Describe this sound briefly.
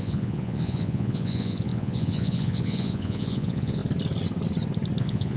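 Outdoor ambience: a steady low rumble.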